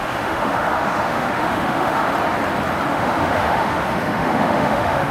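River water rushing steadily over shallow, rocky rapids: an even rush.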